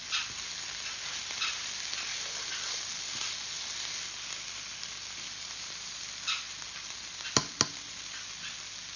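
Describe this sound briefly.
Vegetables sizzling in a frying pan while a spatula stirs them, with sharp clicks and scrapes of the utensil against the pan.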